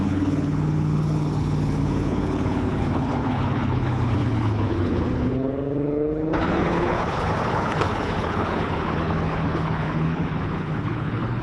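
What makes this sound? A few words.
car engine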